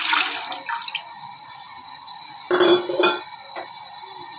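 Water poured from a jug into an aluminium pan, splashing and trailing off about a second in. Then two short knocks, a little under three seconds in and half a second later, with the first the loudest.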